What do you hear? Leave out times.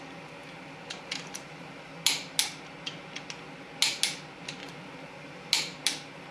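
Ratchet torque wrench clicking as the camshaft gear bolts of a Chrysler 383 big-block are tightened.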